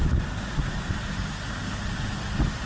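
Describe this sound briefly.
Dissolved air flotation machine running: a steady low motor hum with a constant tone and an even wash of noise.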